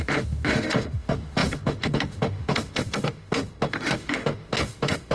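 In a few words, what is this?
roofing slate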